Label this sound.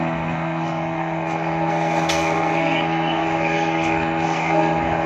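machine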